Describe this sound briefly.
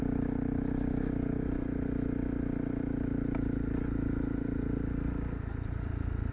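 Honda CRF250L's single-cylinder four-stroke engine running as the bike rides along.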